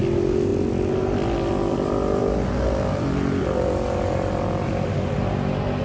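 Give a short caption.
Motorcycle engines passing by on a road.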